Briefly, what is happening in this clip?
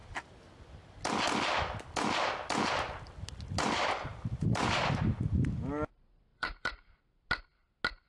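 Semi-automatic pistol fired in a quick string of shots, each with a long echoing tail.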